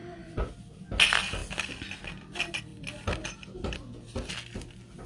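Light clicks and clinks of small hard jewelry-making items, beads and tools, being picked up and handled on a tabletop, with a louder scraping sound about a second in.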